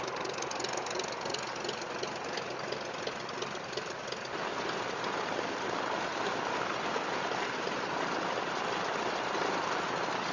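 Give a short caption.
Vintage light-aircraft piston engines idling on the ground, mainly a de Havilland Tiger Moth biplane's engine just after start-up, a steady rapid beat.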